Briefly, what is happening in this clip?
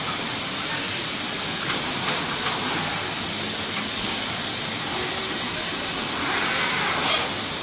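Busy exhibition-hall background: a steady hiss with faint, distant crowd voices.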